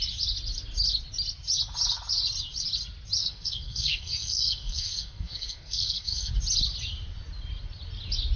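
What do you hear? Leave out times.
Small songbirds chirping and singing: a dense run of short, high notes with brief pauses, over a low rumble.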